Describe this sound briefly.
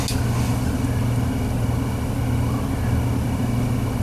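A steady low background hum, with about five short sharp clicks from a titanium-handled custom flipper knife being handled.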